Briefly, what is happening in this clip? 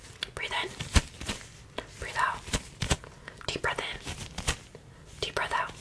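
A woman whispering, soft unvoiced speech that comes in short phrases with pauses, along with a few small clicks and rustles.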